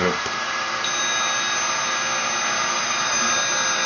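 Small electric motor of a SkyRC 1/4-scale RC motorbike starting up again from standstill about a second in and running with a steady high whine over a whirring hiss, drawing more current as it goes; its control board is not regulating the motor's speed.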